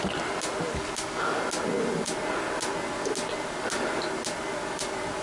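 High-voltage xenon flash tube firing over and over, a sharp click with each flash, evenly spaced at about two a second. The rate is set by a unijunction transistor timing circuit triggering an SCR.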